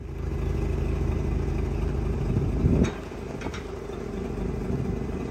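An engine idling with a steady low rumble, with a brief louder clatter about two and a half seconds in.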